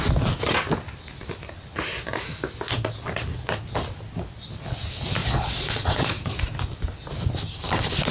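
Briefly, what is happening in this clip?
A sheet of white paper being folded by hand: irregular rustling and crinkling with short, sharp creasing swipes.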